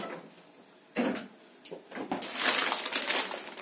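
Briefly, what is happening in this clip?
Kitchen handling sounds.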